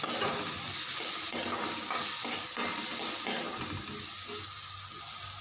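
Metal spatula stirring green peas in a hot oiled metal kadai, clicking and scraping against the pan over the sizzle of frying. The stirring stops about three and a half seconds in, leaving a softer steady sizzle.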